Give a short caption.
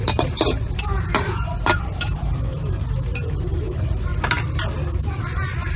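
Metal ladle clinking and scraping against a steel wok while stirring frying food, in scattered sharp knocks.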